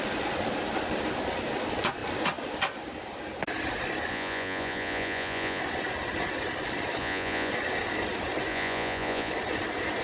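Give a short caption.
Woodworking machinery running steadily.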